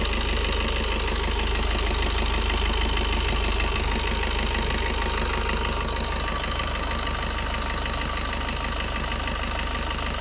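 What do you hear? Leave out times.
Maruti Suzuki Baleno's 1.3-litre diesel engine idling steadily while a carbon-cleaning solution is fed into its intake from a syringe.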